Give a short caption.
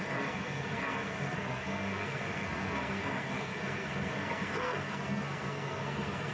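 FDM 3D printer running a print: its stepper motors give short, shifting whining tones as the print head moves back and forth, over a steady hum.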